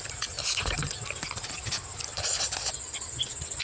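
A person eating, chewing and crunching food, with a run of small crackling clicks.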